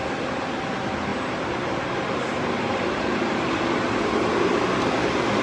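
Steady vehicle and traffic noise, an engine running nearby, recorded on a phone at a valet parking stand.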